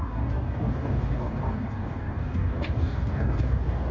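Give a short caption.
Light scraping and a sharp click of a hand deburring tool working the cut end of a copper refrigerant pipe, over a steady low rumble.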